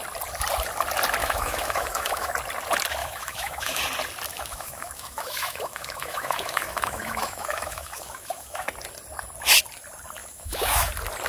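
A dense crowd of pond fish thrashing at the water's surface, a steady splashing and sloshing of many small splashes. Two brief louder sounds stand out, one sharp about nine and a half seconds in and a broader one about a second later.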